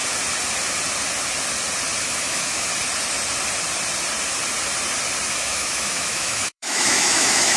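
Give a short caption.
Steady rush of water from a small forest waterfall falling into a rock pool.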